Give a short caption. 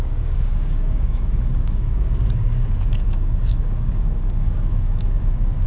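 Steady low rumble of a car heard from inside its cabin, the engine and road noise of city driving, with a few faint clicks scattered through it.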